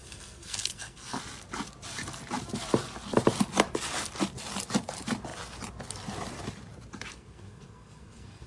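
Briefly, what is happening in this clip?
Slime being pressed and poked by hand, giving a dense run of crackling pops and clicks as the air bubbles trapped in it burst.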